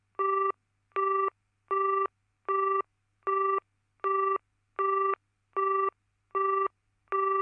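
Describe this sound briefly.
British BT telephone engaged (busy) tone.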